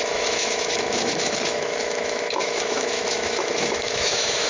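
A faint steady hum with scattered light clicks and crackles over it.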